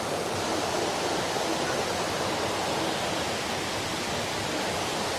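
Flowing water rushing steadily, an even hiss with no let-up, as from a stream.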